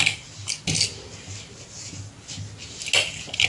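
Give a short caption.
Handling noise from a metal kiss-lock purse frame and binder clips on a crocheted bag: irregular small clicks, taps and rustles.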